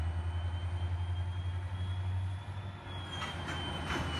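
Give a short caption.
Canadian National diesel locomotive moving slowly past.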